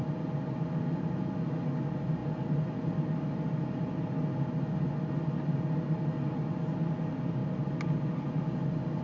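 Steady low mechanical hum with a thin steady whine above it, unchanging throughout; one short click late on.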